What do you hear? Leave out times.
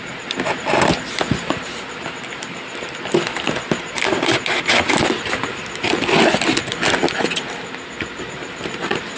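Cardboard shipping box and plastic wrapping being handled and opened by hand.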